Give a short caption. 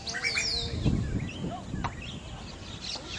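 Several birds chirping and calling with short, overlapping sweeping notes.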